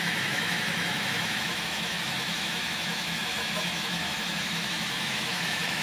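HyperCube CoreXY 3D printer printing at 80 mm/s: a steady whir of its stepper motors and cooling fans, the low motor hum wavering as the print head moves back and forth.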